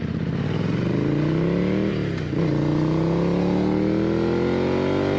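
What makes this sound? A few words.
motorcycle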